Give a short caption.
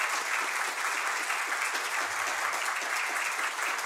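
Audience applauding, a steady wash of many hands clapping at once.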